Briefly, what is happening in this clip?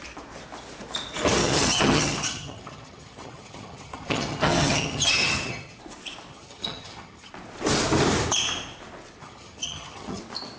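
Karate punches and kicks landing on hand-held strike pads.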